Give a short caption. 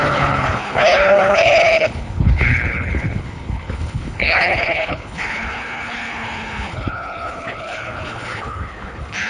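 Zwartbles sheep bleating again and again, about a dozen long, wavering calls, some overlapping, with wind buffeting the microphone.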